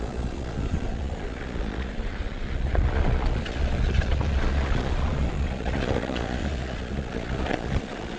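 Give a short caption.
Wind rushing over the camera microphone of a mountain bike riding dirt singletrack, with the tyres rumbling over the trail and short knocks as the bike goes over bumps.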